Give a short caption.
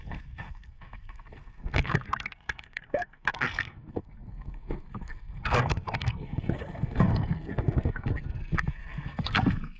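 Water gurgling and sloshing against an underwater camera housing, with frequent sharp clicks and knocks.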